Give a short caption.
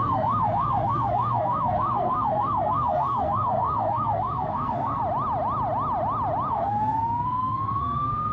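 Police car siren wailing.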